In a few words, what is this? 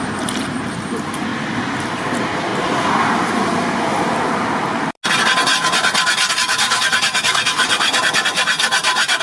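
hand file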